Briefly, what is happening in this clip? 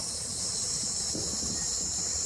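Chorus of insects singing: a steady, high-pitched trilling made of several overlapping voices that swell and fade in turn.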